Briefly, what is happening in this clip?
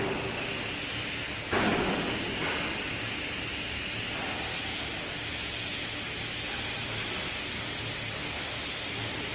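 A 5-ton fully hydraulic closed-die forging hammer striking hot metal in its dies.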